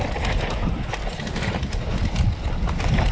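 Mountain bike rolling over a rough dirt trail: tyres and frame rattling with a dense run of small knocks over bumps, and wind buffeting the microphone.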